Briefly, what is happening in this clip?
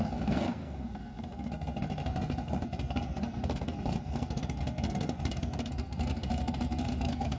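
Drag-racing car engines running hard at full throttle.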